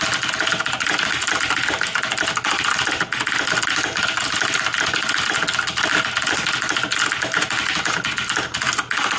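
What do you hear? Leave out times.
Very fast typing on a backlit computer keyboard: a dense, unbroken clatter of keystrokes at about 150 words per minute, with a few brief pauses.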